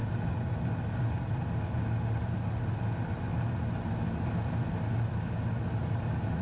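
Newly installed Carrier gas furnace firing on second stage during start-up: a steady, loud hum and rush from the lit burners and the running fans.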